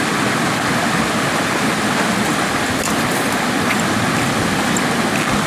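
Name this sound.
stream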